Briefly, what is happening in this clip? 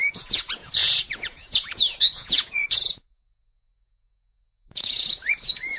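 Domestic canary singing in three long phrases of fast trills and rising and falling whistled notes, with short silent pauses between them.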